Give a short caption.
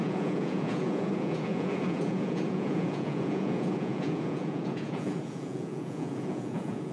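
JR Kyushu 303 series electric multiple unit running at speed, heard from inside its motor car MoHa 303-3: steady wheel-on-rail rolling noise with clicks over rail joints.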